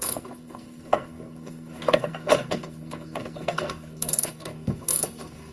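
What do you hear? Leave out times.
Hand socket ratchet clicking in short, irregular bursts while tightening small nuts, with light metallic clinks between the strokes.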